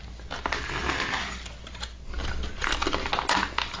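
A plastic food pouch crinkling as a hand handles it and reaches inside, quiet at first, then a run of sharp crackles in the second half.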